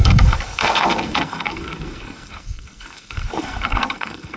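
Dry grass rustling and crackling as a freshly landed fish flops on it and a hand grabs it, with a low rumble on the microphone at the start.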